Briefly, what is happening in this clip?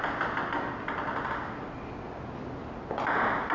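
Table tennis ball clicking off paddles and table in a rally.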